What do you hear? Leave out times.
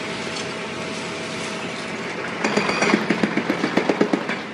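Hyundai demolition excavator running steadily.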